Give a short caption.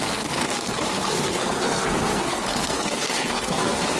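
Crumpled brown kraft packing paper crinkling and rustling continuously as it is pressed by hand into the bottom of a cardboard box as cushioning.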